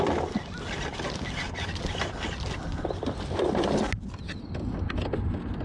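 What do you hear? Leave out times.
A vacuum cleaner's power cord being pulled about, coiled and cut off with snips: irregular rustling, knocks and clicks.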